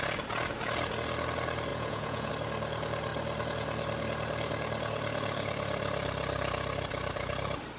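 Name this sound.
tractor engine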